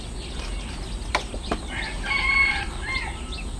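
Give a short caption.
Chickens on a farm.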